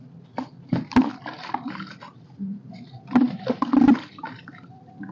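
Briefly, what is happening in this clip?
A lump of roasted dirt crumbled by hand over a basin of muddy water: grains and crumbs crackle off the lump and patter and splash into the water in irregular bursts.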